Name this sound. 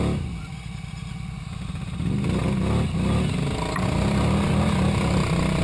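ATV engine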